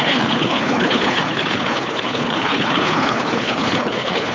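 Heavy rain pouring down steadily onto a caravan awning during a thunderstorm, a dense even hiss.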